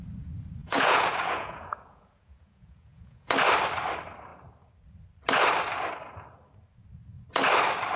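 Four single shots from a semi-automatic pistol, spaced about two to three seconds apart, each trailing off in about a second of echo.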